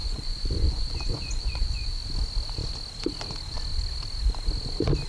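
An insect trilling steadily at a high pitch, with a brief break now and then. Faint short falling chirps repeat in runs of four or five, over a low rumble and a few soft knocks.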